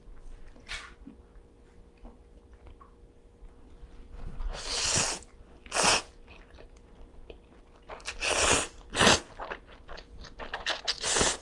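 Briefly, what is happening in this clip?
Close-miked eating of spicy stir-fried noodles and kielbasa sausages.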